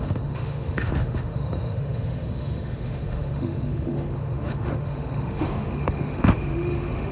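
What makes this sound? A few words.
metro train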